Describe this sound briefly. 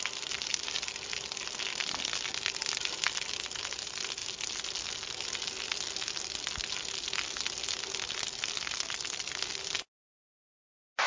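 Rain falling steadily, a dense hiss of many small drop ticks.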